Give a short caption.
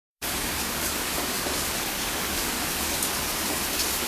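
Heavy rain falling steadily.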